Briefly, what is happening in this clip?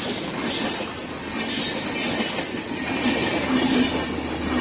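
Passenger train of LHB coaches rolling past close by at speed: a steady rumble of steel wheels on the rails, broken by repeated clattering as the wheel sets run over the rail joints.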